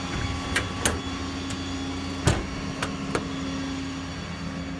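Several sharp knocks and clicks of a truck service-bed compartment door being handled and shut, the loudest about two and a half seconds in, over the steady mechanical drone of the running service truck's equipment.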